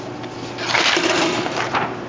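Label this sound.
perforating machine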